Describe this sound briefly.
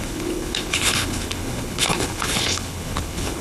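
A square of origami paper being folded and creased by hand.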